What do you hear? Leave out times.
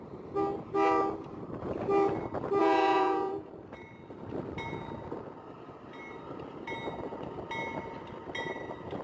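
A Union Pacific diesel locomotive sounds three horn blasts on approach.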